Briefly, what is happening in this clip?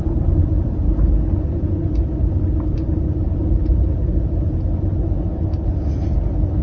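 Steady low rumble of a car engine idling, heard inside the car's cabin.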